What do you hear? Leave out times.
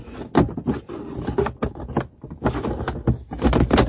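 A pry tool scraping and clicking along the edge of an Audi A6 C7's plastic center dash speaker grille as the grille is pried up out of the dashboard: irregular scrapes and sharp clicks with short pauses between.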